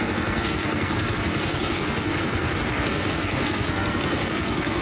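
A motor vehicle's engine running steadily, with a fast low pulsing and a constant hum.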